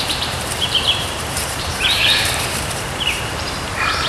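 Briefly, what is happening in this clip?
Small birds giving short, repeated falling chirps.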